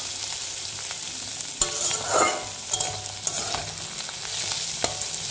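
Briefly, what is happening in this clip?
Small dried fish sizzling steadily in hot oil in a metal kadai, while a metal spatula scrapes and clinks against the pan as it stirs them.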